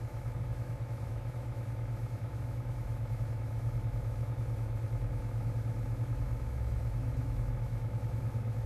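A steady low mechanical hum with a slight fast pulsing, from a motor or fan running.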